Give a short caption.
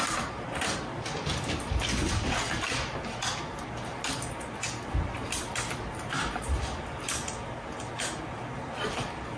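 Irregular light clicks and knocks of the A&D GX-7100LTD cassette deck's front panel and chassis parts being handled and fitted by hand.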